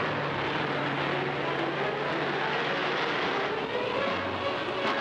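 Car engine running steadily, its pitch climbing gradually about halfway through.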